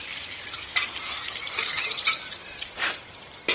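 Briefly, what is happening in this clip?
A broom sweeping a yard: irregular scraping strokes, with birds chirping now and then.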